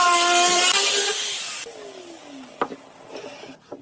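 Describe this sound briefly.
Angle grinder with a sanding disc running against a wooden hull.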